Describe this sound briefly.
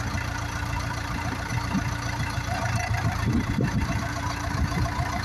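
Terex TX760B backhoe loader's diesel engine running steadily at low speed, with irregular low thumps and knocks all through.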